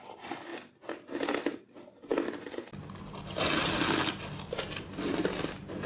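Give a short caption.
Ice being bitten and crunched between the teeth close to the microphone.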